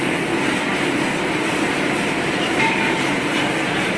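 Commercial stirring mixer running steadily, its metal arms churning a thick cashew dough in a stainless-steel bowl: a continuous, even machine noise with a low hum.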